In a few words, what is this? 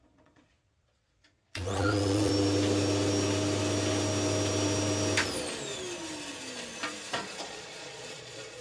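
band saw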